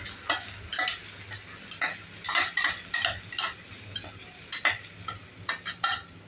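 Wooden spatula scraping and tapping tomato purée out of a steel mixer jar into a pan, in quick irregular strokes, with a faint sizzle from the pan of hot oil and fried onion.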